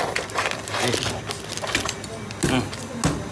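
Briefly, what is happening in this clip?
A knife striking a durian's woody stem and spiky husk.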